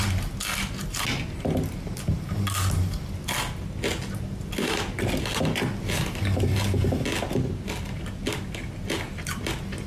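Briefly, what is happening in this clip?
Chewing and crunching of small deep-fried, flour-coated blue swimmer crabs eaten shell and all, the hard shells cracking between the teeth in short, irregular crunches.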